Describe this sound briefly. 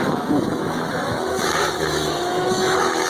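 SAB Goblin 700 electric RC helicopter flying overhead: the rotor blades and motor whir steadily.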